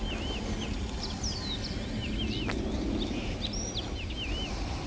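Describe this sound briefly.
Small songbirds chirping and singing in short repeated phrases over a steady low background rumble.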